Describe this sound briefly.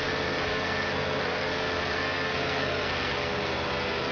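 Engine and propeller of a small aircraft running steadily in flight, loud and close.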